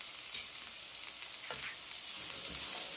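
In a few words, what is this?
frying pan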